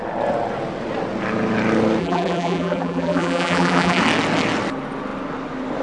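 A car engine running steadily, growing louder and harsher for a second or two past the middle. Voices can be heard behind it.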